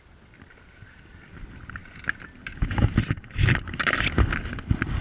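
A hooked salmon splashing at the surface as it is drawn into a landing net, with irregular knocks and clothing rustle from handling the net close to the camera. Quiet at first, it turns loud and busy about two seconds in.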